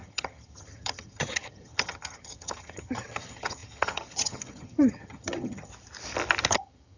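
Small plastic toy cat figurines clicking and scraping on brick as they are picked up and set down, with many short irregular taps and the rustle of hands and sleeve. A short faint voice-like sound comes about five seconds in.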